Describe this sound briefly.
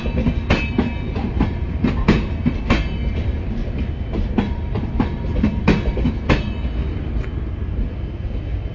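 Indian Railways passenger coaches rolling past at close range: a steady rumble with repeated sharp clickety-clack knocks as the wheels cross the rail joints.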